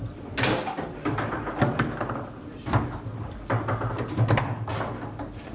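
Table football (foosball) in play: irregular sharp knocks and clacks as the ball is struck by the players on the rods and hits the table, over a steady low hum.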